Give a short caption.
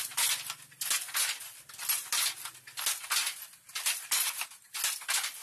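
Wooden handloom weaving.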